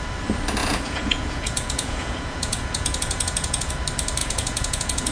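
Computer mouse scroll wheel clicking faintly in quick runs of light, even ratchet clicks as it is turned to zoom the chart.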